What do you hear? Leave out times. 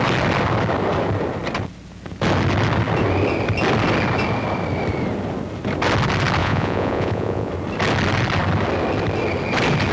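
90mm anti-aircraft guns firing.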